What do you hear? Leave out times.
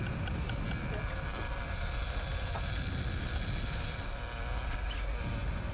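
Wind rushing over the microphone and the sport-fishing boat's engine running, with faint rapid ticking from a big-game trolling reel being cranked in on a hooked fish.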